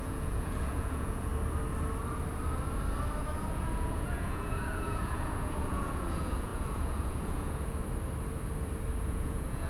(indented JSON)
{
  "title": "Berlin, Plänterwald, Spree - cement factory at night",
  "date": "2015-07-18 23:10:00",
  "description": "place revisited on World Listening Day, industrial sounds travelling across the river. The cement factory is busy all night and day.\n(Sony PCM D50, DPA4060)",
  "latitude": "52.49",
  "longitude": "13.49",
  "altitude": "23",
  "timezone": "Europe/Berlin"
}